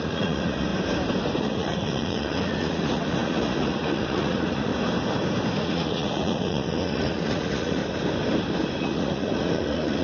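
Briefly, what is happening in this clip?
Freight train cars rolling past a grade crossing: a steady, even rumble of steel wheels on the rails.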